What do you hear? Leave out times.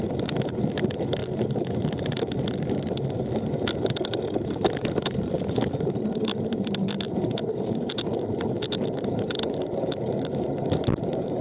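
Cyclocross bike ridden over rough ground: a steady rumble of tyres and wind with constant clicking and rattling from the bike.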